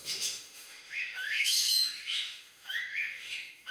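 Cockatiel chick giving a rapid series of raspy begging calls, roughly two a second: a hungry hand-fed chick asking for food.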